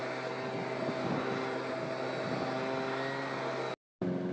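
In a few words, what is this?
lawn mower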